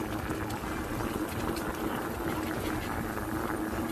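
A dog sled rolling fast along a dirt trail behind a running husky team: a steady rumble of trail noise with a faint constant hum, and wind on the phone's microphone.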